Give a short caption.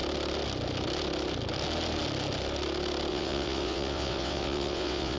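Honda CRF450X dirt bike's single-cylinder four-stroke engine being ridden hard: loud, revving up and falling back again and again, with a few short throttle cuts.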